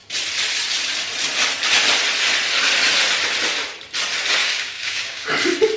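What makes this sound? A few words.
aluminium foil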